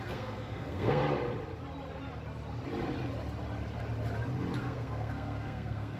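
A Ferrari's V8 engine running at low revs as the car creeps forward: a steady low hum that grows a little louder in the second half, with people talking over it.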